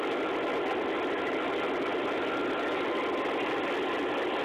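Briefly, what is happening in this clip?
Diesel locomotive engine running close by, a loud, steady sound that does not change.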